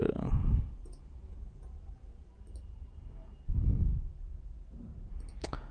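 Computer mouse clicking: a few faint, sharp clicks about a second apart, with a couple more near the end.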